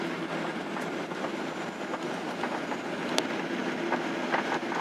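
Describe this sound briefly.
Cabin noise of a Boeing 737-800 landing on a wet runway: the steady rumble of its CFM56 engines, wheels and airflow.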